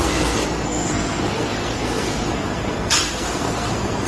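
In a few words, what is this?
metal steps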